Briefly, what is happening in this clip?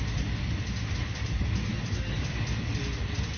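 Steady low rumble of an express train's passenger coach running at speed, heard from inside the coach: wheels on the rails and the running gear, with no distinct clickety-clack rhythm.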